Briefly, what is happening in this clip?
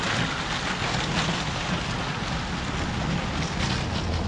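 A bunch of racing bicycles clattering over cobblestones.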